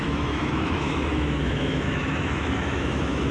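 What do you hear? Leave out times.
Heavy loaded goods truck with a tarpaulin-covered load driving slowly past close by, its diesel engine giving a steady rumble.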